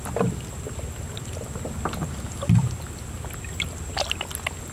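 Water in a woven bamboo basket, lapping gently with a scatter of small drips and light clicks. One dull low thump comes about two and a half seconds in.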